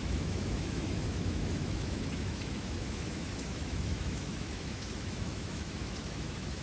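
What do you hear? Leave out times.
Thunder rumbling over steady rain.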